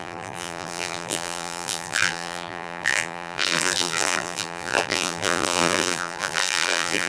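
Trading-card packs and cards being handled at a desk: a series of sharp clicks and taps, the loudest about halfway through, with rustling and tearing of pack wrapping in the second half.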